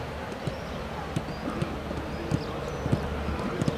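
Irregular soft thuds of several footballers' feet running on a grass pitch, mixed with occasional touches of a football.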